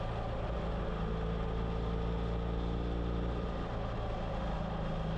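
Motorcycle engine running at steady revs while riding, with a constant low drone and road noise.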